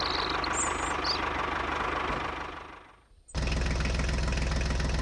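Tractor engine running, fading out about three seconds in. After a brief gap, a diesel tractor engine starts idling with a steady knock.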